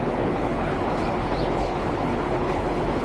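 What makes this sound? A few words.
birds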